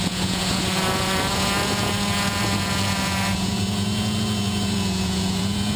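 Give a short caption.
Quadcopter's electric motors and propellers running steadily, heard from the camera carried on the craft, with the motor whine rising and falling in pitch several times as the throttle changes.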